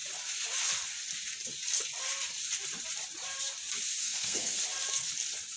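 Dairy goats eating fresh-cut Pakchong grass: steady rustling and crisp tearing and chewing of the leaves. A few short calls from other animals sound in the background about two and a half seconds in and again later.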